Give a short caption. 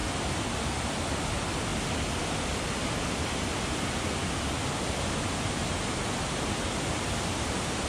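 Steady, even rush of water falling over a dam's waterfall.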